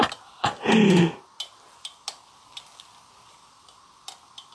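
A short wordless vocal sound, then scattered light clicks and taps from a phone being handled and adjusted on a selfie-stick tripod.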